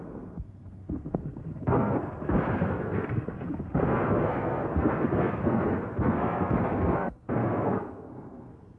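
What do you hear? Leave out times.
Repeated gunfire on an early-1930s film soundtrack: shots with sudden starts and long noisy tails.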